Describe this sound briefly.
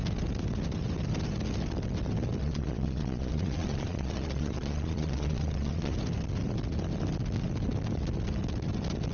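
AutoGyro MTOsport gyroplane in cruise flight, heard from its open cockpit: the steady drone of the engine and pusher propeller with wind rushing over the microphone.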